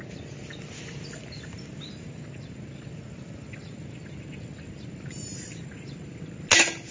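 A fishing airgun fires once near the end, a single sharp crack, the shot at a fish in the creek. Before it there is only faint outdoor background with a steady, thin high tone.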